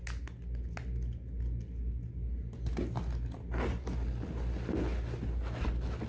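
Hands rummaging in a cardboard mailing box full of loose phones: scattered clicks and knocks of plastic handsets and some crinkling of packaging, over a steady low hum.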